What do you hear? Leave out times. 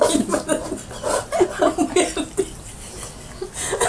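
Women laughing and giggling.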